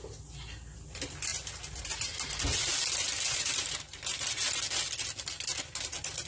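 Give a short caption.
Kitchen tap running into a sink, with a few knocks.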